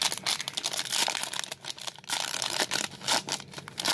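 Foil wrapper of a WWE trading-card pack being torn open and crinkled as the cards are pulled out: a dense run of crackling, with a louder crackle near the end.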